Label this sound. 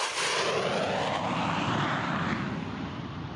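aircraft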